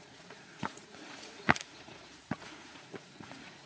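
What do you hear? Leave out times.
Footsteps on a stone-paved footpath.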